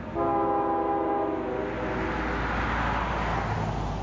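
Locomotive air horn on an approaching CSX freight train, one blast about a second and a half long of several notes sounding together, starting about half a second in. A rushing noise then swells and fades over the next two seconds.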